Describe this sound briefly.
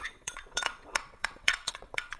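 Metal spoon clinking and tapping against a small ceramic soup bowl.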